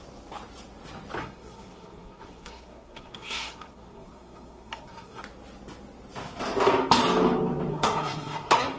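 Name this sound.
drill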